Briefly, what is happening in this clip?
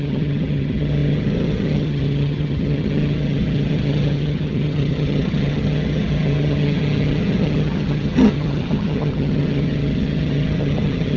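A vehicle engine running steadily under way.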